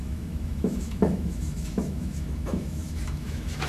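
Dry-erase marker writing on a whiteboard: a handful of short, separate pen strokes and taps as symbols are written out.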